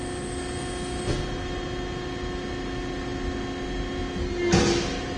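Baykal 220-ton CNC hydraulic press brake running idle, a steady hum with several steady tones. One short clunk about four and a half seconds in.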